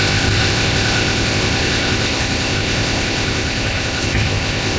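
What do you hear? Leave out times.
Steady low hum with an even hiss from a powered-up Fadal VMC 6030 CNC vertical machining centre standing still, with no cutting and no sudden sounds.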